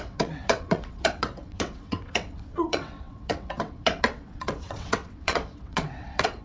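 Short-handled pick striking and chipping into the floor of a coal-mine drift, about three or four sharp strikes a second with a brief pause about three seconds in, as the packed floor is dug down layer by layer.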